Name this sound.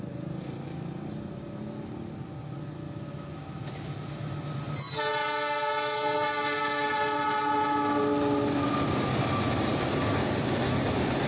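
freight train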